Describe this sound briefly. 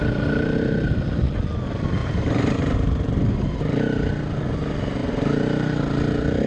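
KTM 350 EXC-F dirt bike's single-cylinder four-stroke engine running under load and revving up and down as the bike is ridden, heard from the rider's helmet.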